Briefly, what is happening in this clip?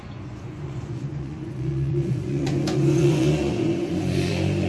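Electric dough mixer running with a steady low hum as its bowl turns.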